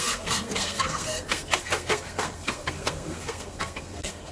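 Metal spatulas scraping and tapping on a flat-top steel griddle as beaten egg is pushed and folded, in quick irregular strokes.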